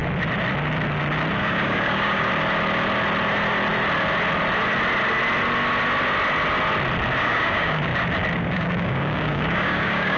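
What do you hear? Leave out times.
Dirt-track crate Sportsman race car's V8 running hard under racing load, heard from the cockpit, loud and distorting.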